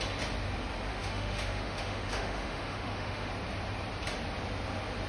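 Bronze melting furnace running with a steady rushing noise and low hum, with a few sharp metallic clicks and clinks scattered through.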